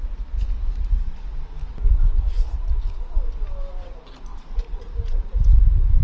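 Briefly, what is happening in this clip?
Close-miked eating: chewing mouthfuls of rice and braised pork, with scattered light clicks of wooden chopsticks against a ceramic bowl.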